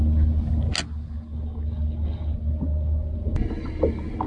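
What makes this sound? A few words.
boat motor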